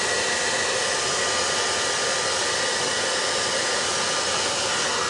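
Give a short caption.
Handheld hair dryer blowing steadily over a wet watercolour painting to dry the paint, a constant rush of air with a faint whine.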